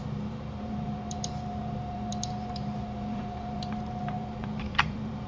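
Scattered clicks of a computer mouse and keyboard, about ten short clicks, several in quick pairs, the sharpest about five seconds in, over a faint steady electrical hum.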